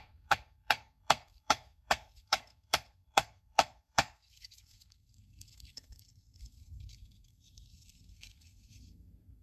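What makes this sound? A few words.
hammer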